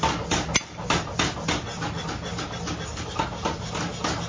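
Hammer blows on steel in a forge, sharp metallic strikes coming irregularly a few times a second over a steady low hum.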